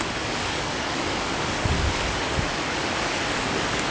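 Steady rushing outdoor wind noise, even and unbroken, with a couple of soft low thumps about two seconds in.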